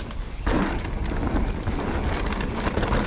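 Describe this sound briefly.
Mountain bike riding fast down a dirt forest trail: tyres rumbling over the ground and the bike clicking and rattling over bumps, with heavy wind noise on the camera microphone.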